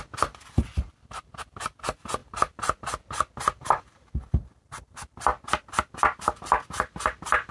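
Ink blending tool's sponge pad dabbed quickly and repeatedly against the deckled edge of a paper card panel, applying Distress Ink to age the edges. It is a run of light, even taps, about four or five a second, with a short pause a little after three and a half seconds in.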